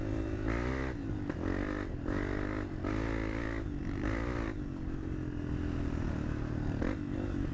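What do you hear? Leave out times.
Off-road motorcycle engine running under way, its pitch rising and falling as the throttle is opened and closed, with scattered knocks and clatter.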